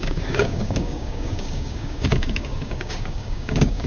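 Small plastic clicks and taps of a fuse puller being handled and pressed back into a car's cabin fuse box: a few scattered clicks, the loudest near the end.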